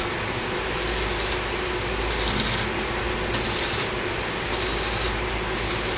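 MMA stick-welding arc crackling and sizzling steadily as a 2 mm electrode burns at about 50 amps, with a faint steady hum beneath.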